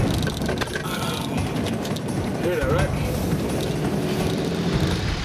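Steady street traffic noise with scattered clicks, and a brief voice about two and a half seconds in.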